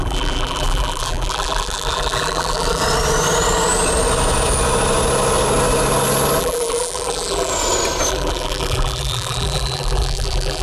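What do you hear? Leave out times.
Tatra 6x6 trial truck's turbocharged diesel engine working hard under load, its revs rising and falling. A high turbo whistle climbs and sinks with them several times.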